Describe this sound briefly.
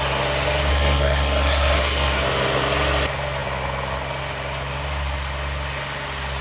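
New Holland skid steer engine running steadily while the machine moves snow with its bucket.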